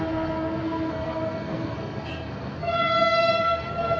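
Pakistan Railways train horns: one long blast already sounding fades out about two seconds in, and a second, higher-pitched and louder blast starts about three seconds in and holds to the end, over a steady rumble of the rail yard and city.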